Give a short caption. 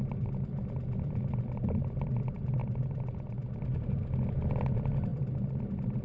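Cruiser motorcycle engine running at riding speed, a steady low rumble, with wind rushing over the microphone.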